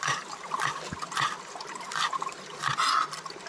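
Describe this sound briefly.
Breakfast cooking at camp.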